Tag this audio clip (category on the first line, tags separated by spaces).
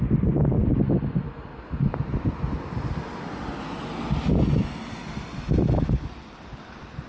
Soundscapes > Urban
city driving car tyres